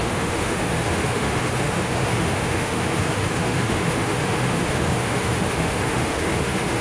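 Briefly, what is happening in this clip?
Heavy thunderstorm downpour pouring steadily onto the pavement: a loud, even hiss with no let-up.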